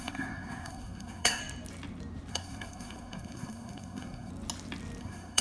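A spoon stirring and mashing chunky guacamole in a glass bowl: soft wet squishing and scraping with light ticks of the spoon on the glass, and two sharper knocks, about one and a half seconds in and near the end.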